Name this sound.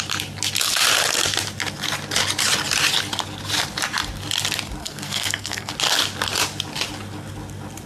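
sticker packet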